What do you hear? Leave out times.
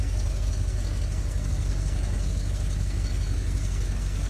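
1969 Cadillac DeVille's power convertible top running as it is raised and closed, its pump motor making a low, steady hum.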